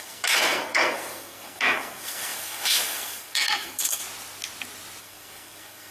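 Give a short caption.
Small steel injector parts and a dial gauge being handled on a steel workbench and stainless steel parts tray: a quick rattle of light clicks.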